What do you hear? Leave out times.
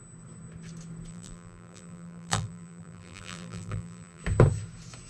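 Scattered clicks and light knocks, about seven in all, from hands handling the FPV gear and pressing its buttons, over a faint steady hum.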